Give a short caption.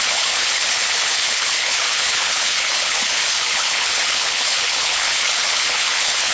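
Steady rushing of water cascading down a rock-face waterfall.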